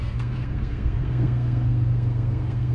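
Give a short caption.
An engine running steadily at a low, even hum, with a few faint knocks.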